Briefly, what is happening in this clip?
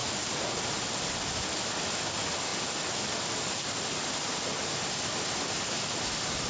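Kong rubber dog brush rubbing through a dog's short coat, making a steady rustling hiss.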